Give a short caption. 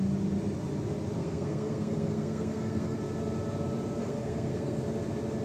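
Interior of an AKSM 321 trolleybus in motion.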